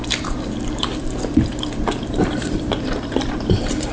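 Close-miked chewing of soft food (potato casserole), with many small wet mouth clicks scattered irregularly throughout.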